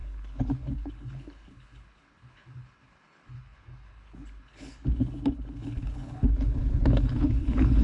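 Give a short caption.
Mountain bike rolling down a rocky dirt trail. Tyres rumble steadily and the bike rattles and clicks over rocks.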